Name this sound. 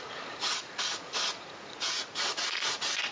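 spray can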